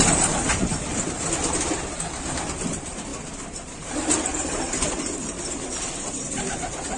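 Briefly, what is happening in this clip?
Many domestic pigeons cooing together inside a loft, a steady overlapping murmur of calls.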